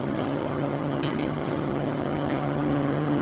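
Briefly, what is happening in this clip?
A steady hiss of room noise with a few light clicks.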